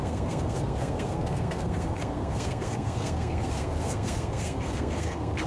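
A hand stroking and rubbing over a carved wooden dog sculpture: a run of soft, scratchy brushing strokes, faint over a steady low hum.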